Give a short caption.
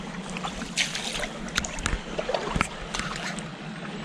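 Creek water running steadily.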